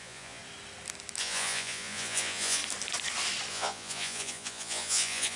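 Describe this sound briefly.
Irregular rustling with many sharp clicks: handling noise as the camera is moved about in the dark.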